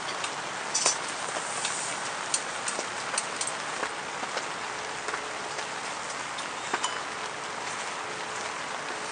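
Rain falling on the tent fabric: a steady hiss with scattered louder drops striking now and then.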